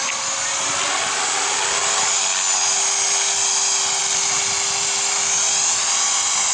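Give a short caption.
Align T-Rex 450 electric RC helicopter in flight: the steady whine of its motor and the buzz of its spinning rotor.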